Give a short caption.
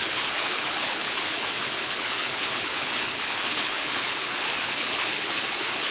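Steady rain falling.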